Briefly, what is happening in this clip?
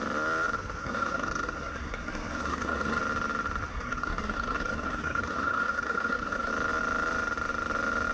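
Two-stroke single-cylinder engine of a Kawasaki KDX220 dirt bike heard from on board while riding a trail, revving up and down with the throttle, with a few brief drops where the throttle is let off.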